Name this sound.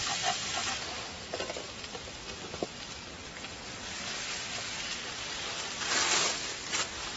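frying pan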